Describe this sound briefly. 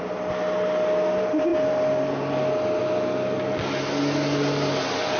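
Vacuum cleaner running steadily, a rush of air with a constant whine.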